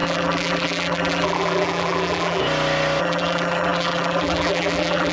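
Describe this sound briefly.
Pressure washer running steadily, its motor humming under the loud hiss of the spray jet blasting water onto a string trimmer.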